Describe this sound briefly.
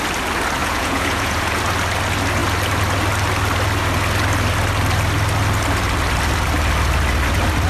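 Shallow mountain creek running over rocks: a steady wash of water noise with a low rumble underneath.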